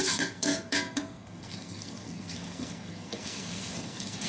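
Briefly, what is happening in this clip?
A steel spoon stirring potatoes and brinjal in spice masala in a frying pan, clinking and scraping on the metal again and again.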